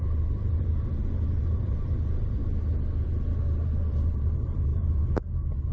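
Steady low rumble of a Honda Civic Type R's turbocharged 2.0-litre four-cylinder idling, heard from inside the cabin. A single sharp click about five seconds in.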